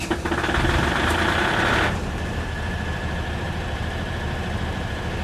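Biogas-fuelled generator engine starting up: a few clicks, then a louder run for about a second and a half that settles into a steady running sound with a faint whine.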